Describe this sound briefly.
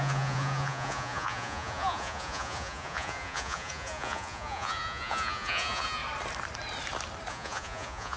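Footsteps and scuffing as a person moves on foot, with irregular sharp knocks.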